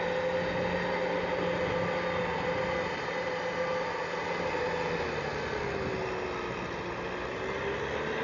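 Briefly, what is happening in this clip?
Kubota M6040SU tractor's four-cylinder diesel engine running steadily under load while driving a rotary tiller through flooded mud.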